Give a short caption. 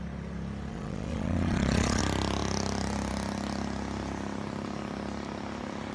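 A motor vehicle passing on the road.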